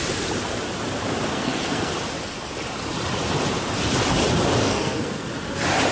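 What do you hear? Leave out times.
Ocean surf breaking and washing up a sandy beach.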